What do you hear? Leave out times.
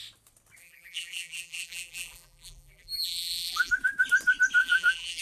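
Young Javan mynas (jalak kebo) begging while being hand-fed.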